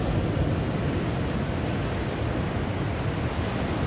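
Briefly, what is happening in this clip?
Sea waves breaking and washing in among large boulders on a rocky shore: a continuous rush of surf that swells louder now and then as a wave comes in.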